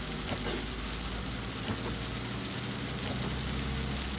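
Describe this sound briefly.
Heavy rain on a moving vehicle's windshield and body: a dense, steady hiss full of fine drop ticks, with the vehicle's engine and road noise humming low beneath.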